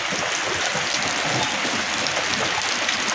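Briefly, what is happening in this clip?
Light rain falling steadily, a fine, even patter of drops with no wind or thunder.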